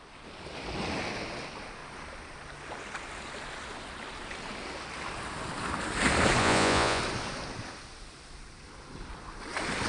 San Juan Playa, Alicante, Spain - (04 BI) San Juan Beach
Binaural recording of waves at San Juan Beach.
Recorded with Soundman OKM on Zoom H2n
Alacant / Alicante, Comunitat Valenciana, España